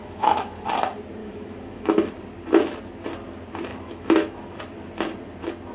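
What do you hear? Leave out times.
Close-miked crunching of dry, semi-roasted Nakumatt clay being bitten and chewed.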